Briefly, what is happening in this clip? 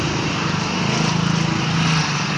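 Busy street traffic with small engines running.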